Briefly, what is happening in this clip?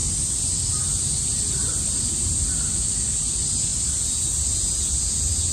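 Steady high-pitched drone of a summer cicada chorus over a low background rumble.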